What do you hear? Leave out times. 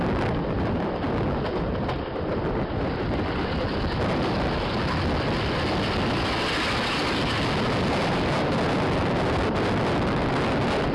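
Heavy wind buffeting on the microphone held out of a moving coach window, over the running noise of a train hauled by Class 46 'Peak' diesel locomotive D182.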